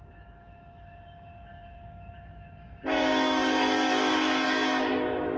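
Diesel freight locomotive's multi-chime air horn: a faint held note, then a loud chord blast starting suddenly about two and a half seconds in, lasting about two seconds before easing off.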